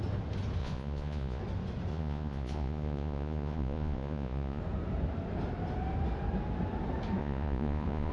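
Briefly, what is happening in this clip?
1965 ASEA M28 tram running, its traction motors whining in a pitch that climbs smoothly and steadily as it accelerates.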